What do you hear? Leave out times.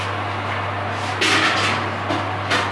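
Kitchen handling sounds as a muffin tray is picked up and moved: a few short clunks and rustles.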